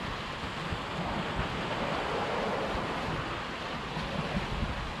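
Small waves washing and breaking against the concrete blocks of a breakwater, a steady rushing surf, with wind buffeting the microphone in low rumbles.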